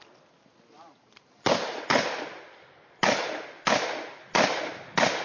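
AR-15 rifle firing a string of seven shots, starting about one and a half seconds in at roughly one shot every half to two-thirds of a second, each sharp crack trailing off in an echo.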